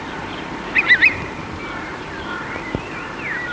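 A bird calling: a quick burst of three loud, squeaky notes about a second in, then a few fainter chirps and slurred notes, over a steady film-soundtrack hiss.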